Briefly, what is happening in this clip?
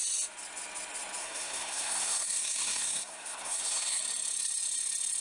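Wood lathe hollowing a spinning blank of hard, still-wet ash with a narrow 8 mm cutter: a rough scraping hiss of the tool peeling off shavings.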